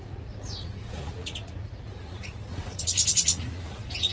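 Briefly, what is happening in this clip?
A flock of European goldfinches twittering, with frequent short, high chirps.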